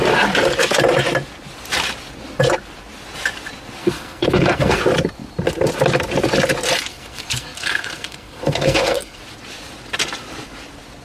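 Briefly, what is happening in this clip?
Plastic bags crinkling and rustling.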